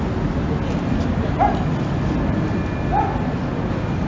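Two short, high yelps about a second and a half apart, over a steady low rumble of city traffic.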